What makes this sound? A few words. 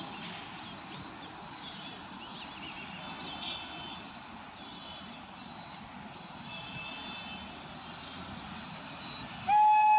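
train horn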